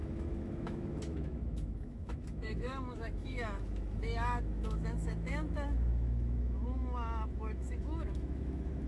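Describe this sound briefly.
Motorhome engine and tyre noise heard from inside the cab while driving along an asphalt road.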